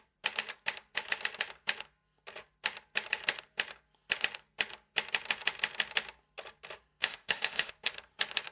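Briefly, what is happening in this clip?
Typewriter keys striking in quick runs of strokes, with short pauses between the runs.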